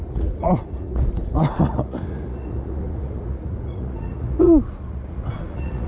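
BMX bike tyres rolling over concrete paving, a steady low rumble mixed with wind on the body-worn camera's microphone. Short voice sounds from the rider break in a few times, the loudest about three-quarters of the way through.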